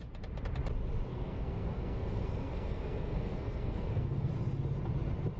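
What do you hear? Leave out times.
Car engine and traffic rumble heard from inside a car crawling through a traffic jam.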